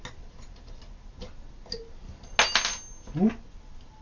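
Small clicks and taps of the plastic cover and housing of a Chicago Electric finger sander being fitted back on by hand, with a short burst of rattling about two and a half seconds in.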